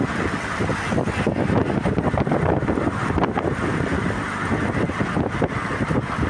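Car driving along, with a steady rumble of engine and road noise and wind buffeting the microphone in uneven gusts.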